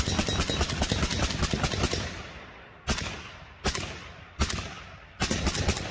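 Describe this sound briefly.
WBP Jack AK-47 rifle in 7.62×39 with a Wolverine PBS-1 suppressor, firing supersonic Wolf 123-grain full metal jacket rounds.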